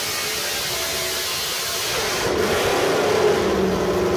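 Carbureted 358 cubic inch small-block Chevrolet V8 race engine running hard at high rpm on an engine dyno; about halfway through its note drops as the revs come down.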